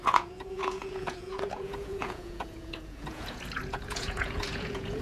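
Hot drink poured from a vacuum flask into a cup, a steady trickle whose pitch slowly rises as the cup fills, with a few light clicks.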